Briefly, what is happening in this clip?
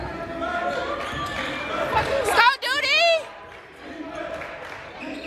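Basketball game in a large gym: voices of players and spectators, a basketball bouncing on the hardwood and sneakers squeaking.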